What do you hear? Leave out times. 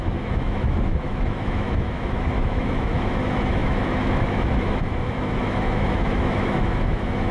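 Wind buffeting a camera mounted outside on a moving truck cab, over the steady drone of the truck's diesel engine at road speed.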